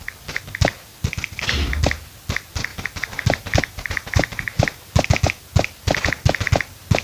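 Typing on a smartphone's on-screen keyboard: short, sharp taps at an irregular pace of about three a second, one per letter.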